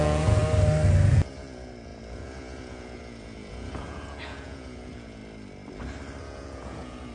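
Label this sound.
ice auger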